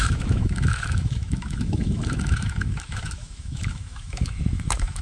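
Water sloshing and splashing as a large hooked carp is drawn in and thrashes at the water's edge, over a low rumble of wind on the microphone.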